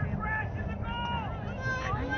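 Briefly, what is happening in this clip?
Several high-pitched voices calling and shouting at a distance, overlapping one another across an outdoor sports field, over a steady low rumble of outdoor noise.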